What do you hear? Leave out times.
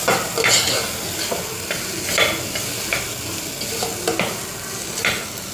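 Metal spoon scraping and stirring diced potatoes and onions in the bottom of an aluminium pressure cooker, with hot oil sizzling steadily underneath.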